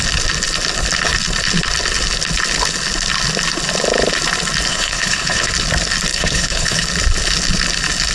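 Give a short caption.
Underwater coral-reef ambience: a steady crackling hiss of countless tiny clicks, the sound of snapping shrimp on a tropical reef.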